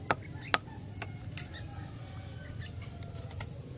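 Sharp clicks and pops as engorged ticks are crushed against a concrete surface: three in the first second, a few fainter ones in between, and more near the end.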